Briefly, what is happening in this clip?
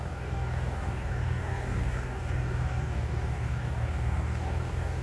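Jeep engine running as it drives up a rough off-road track, heard from inside the cabin: a loud, steady low drone with a fainter wavering whine above it.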